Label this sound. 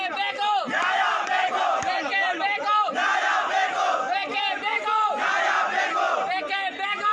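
crowd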